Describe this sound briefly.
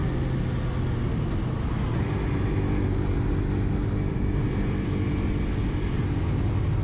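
Brixton BX5 motorcycle engine running under way over a steady rush of wind and road noise.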